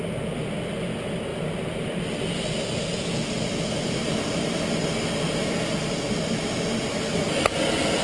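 Oxy-acetylene heating torch burning with a steady hiss as it heats a steel plate before welding; the hiss grows brighter and slightly louder about two seconds in. A single sharp click sounds near the end.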